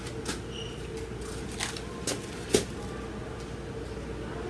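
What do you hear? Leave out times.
Steady low room hum.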